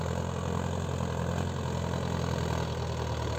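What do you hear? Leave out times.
Mahindra Yuvo Tech+ tractor's diesel engine running steadily under load as it pulls a three-bottom mouldboard plough.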